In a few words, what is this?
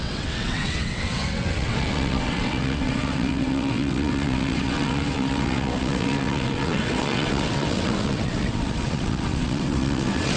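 jet airliner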